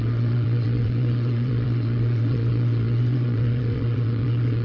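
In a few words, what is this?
washing machine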